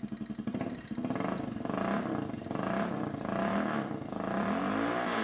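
Turbocharged Honda CT110 postie bike's small single-cylinder four-stroke engine, idling with even pulses and then revved repeatedly from about a second in, its pitch rising and falling with each twist of the throttle.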